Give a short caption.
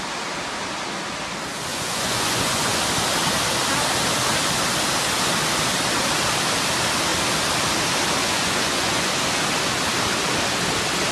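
Middle North Falls, a 106-ft waterfall, rushing in a steady, loud, unbroken noise heard close to the falling water.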